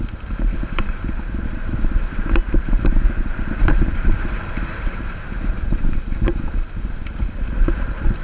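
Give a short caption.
Jamis Dakar XCT Pro full-suspension mountain bike ridden at speed over dirt singletrack: a steady rumble of tyres on the trail with frequent sharp clicks and rattles from the bike over bumps.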